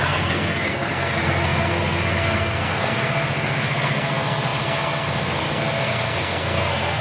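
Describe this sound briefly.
EMD diesel-electric freight locomotives (an 81 class and a DL class) working hard hauling a loaded grain train up a grade, a steady engine drone that builds as they approach and pass.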